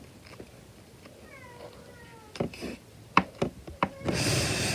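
A faint animal call, one falling cry about one and a half seconds in, then a few light clicks and a brief rustling hiss near the end.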